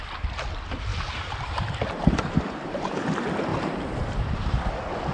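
Wind buffeting the microphone over water splashing and lapping along a sit-on-top kayak's hull as its paddles dip and splash, with many small drip-like clicks. A single brief thump stands out a little over two seconds in.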